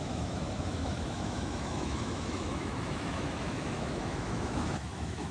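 Steady rush of white water from a mountain stream and waterfall tumbling over boulders. About four and a half seconds in, the sound shifts slightly and becomes a little softer.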